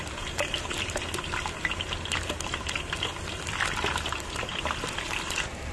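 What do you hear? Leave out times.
Raw potato sticks dropped into hot oil in a large pan, sizzling and crackling with many sharp pops as they start to fry.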